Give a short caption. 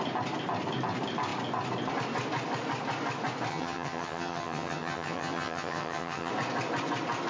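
1928 H.S.C.S K35 tractor engine idling steadily, with a fast, even pulse of exhaust beats.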